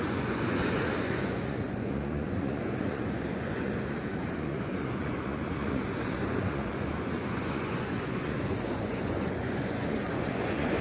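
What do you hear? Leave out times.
Ocean surf washing up on a sandy beach: a steady wash of water with three louder surges as waves break and rush in.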